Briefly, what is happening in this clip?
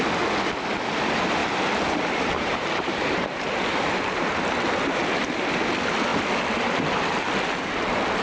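Steady rush of a stream and waterfall, running water with no break.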